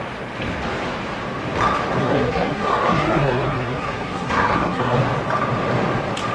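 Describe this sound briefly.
Bowling-alley ambience: bowling balls rolling down the wooden lanes with a low rumble and pins being knocked down in sharp clattering crashes now and then, over constant background chatter of bowlers and spectators in a large hall.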